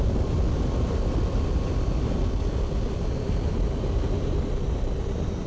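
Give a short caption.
Motorcycle riding at road speed: the Triumph Tiger 800's three-cylinder engine running under heavy wind rush on the microphone, with a faint steady whine.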